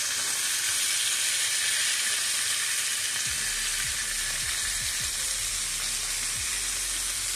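Three seasoned pork chops sizzling steadily as they pan-fry in a nonstick skillet; the sizzle cuts out briefly near the end.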